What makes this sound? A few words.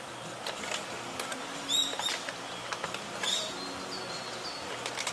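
bird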